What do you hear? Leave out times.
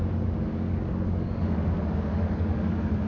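Steady low engine drone with a few constant tones, over a constant rushing noise of outdoor traffic. Faint high chirps come and go above it.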